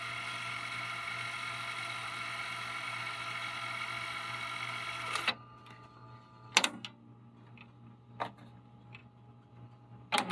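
Luxman K-220 cassette deck in fast rewind, the tape transport whirring steadily. About five seconds in it stops with a click. Then come a few sharp clicks of the deck's transport keys, the loudest a double click near the end.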